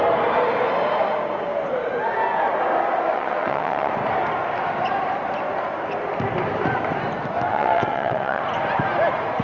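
Crowd noise in a basketball arena with a man's commentary over it, and a basketball bouncing on the court a few times in the second half.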